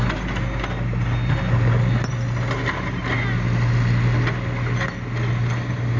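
Heavy diesel engine running steadily with a low drone, with a few light clinks scattered over it.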